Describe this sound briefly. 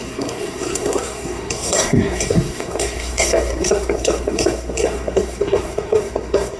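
A metal spoon stirring thick dosa batter in a stainless steel pot, scraping and clinking against the pot.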